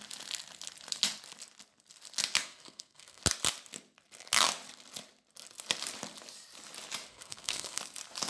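Plastic courier mailer being pulled open by hand at its taped seal: irregular crinkling and rustling of the plastic, with sharper tearing bursts, the loudest about four and a half seconds in.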